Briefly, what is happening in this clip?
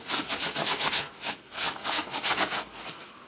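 Scratching on bedsheets.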